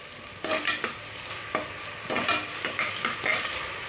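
A metal spoon stirring an onion, ginger-garlic and curd mixture in a pressure cooker, scraping and tapping against the pot about ten times, over a soft frying sizzle.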